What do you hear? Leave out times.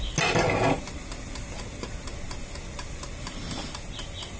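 Cooking oil heating in an open electric hot pot, crackling faintly with fine, even ticks, over a faint steady hum.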